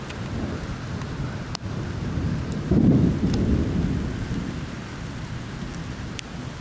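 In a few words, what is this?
thunder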